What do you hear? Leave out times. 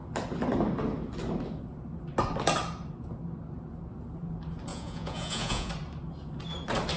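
Wire dog crate rattling and clicking as its door is swung shut and the dog shifts about inside.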